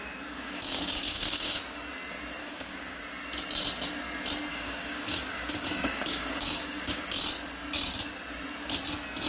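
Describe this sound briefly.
Kenwood electric hand mixer running steadily as its beaters shred cooked chicken in a stainless steel bowl, with frequent irregular bursts of rattling and scraping as the beaters strike the bowl.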